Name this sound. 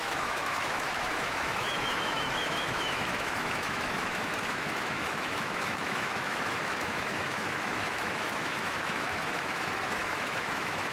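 audience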